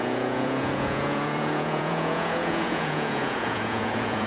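1981 Toyota Corolla's engine pulling hard under full throttle, heard from inside the cabin, its pitch climbing for about three seconds before dropping at a gear change about three and a half seconds in. The engine is misfiring under load.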